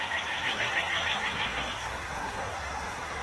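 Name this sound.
songbird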